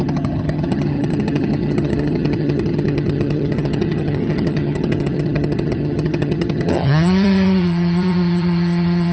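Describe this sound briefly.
Ported Husqvarna 288XP two-stroke chainsaw in an Alaskan chainsaw mill, first idling low.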